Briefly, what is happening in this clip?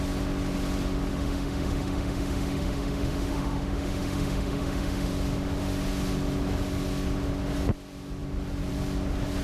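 Small motorboat's engine running steadily at cruising speed, a constant drone, with wind rushing over the microphone.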